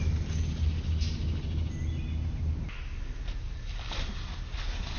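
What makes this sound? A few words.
outdoor ambience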